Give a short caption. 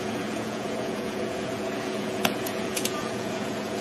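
Steady machine hum, like a fan, with a handful of small sharp clicks as metal tweezers handle and press a phone's sub-board into its frame.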